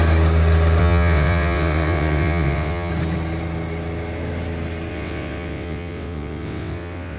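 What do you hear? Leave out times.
John Deere 1025R compact tractor's three-cylinder diesel engine running steadily while the tractor plows snow with its front loader.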